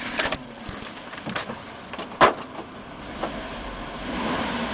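Honda Acty mini truck's engine running just after starting, with several clicks and knocks in the cab, the loudest a sharp knock about two and a half seconds in. The running sound swells slightly near the end.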